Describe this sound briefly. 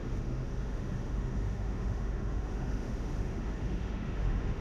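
Road noise heard from inside a car's cabin at freeway speed: a steady low rumble of tyres and engine.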